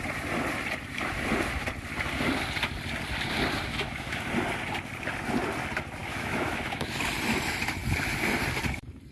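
Water being bailed out of a small muddy pond with a metal bowl, each scoop thrown out with a splash about once a second. The splashing stops abruptly near the end.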